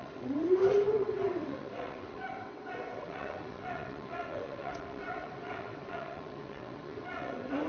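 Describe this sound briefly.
Kennel dogs barking continually in the background.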